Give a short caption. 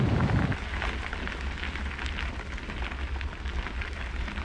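Mountain bike tyres rolling and crunching over a gravel track, with a steady low rumble of wind on the camera microphone.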